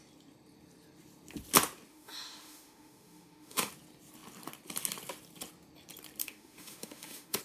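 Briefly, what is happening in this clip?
Slime being squished and worked by hand, giving sharp clicking pops and wet crackles.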